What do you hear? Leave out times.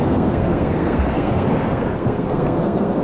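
Outdoor ambience.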